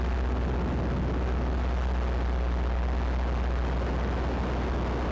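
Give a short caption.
Powered paraglider (paramotor) engine and propeller running steadily in flight, with a loud low drone and rushing wind.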